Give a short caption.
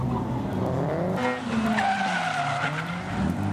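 Drift cars' engines revving hard, pitch climbing and dropping again several times as the drivers work the throttle, with tyre squeal as the cars slide.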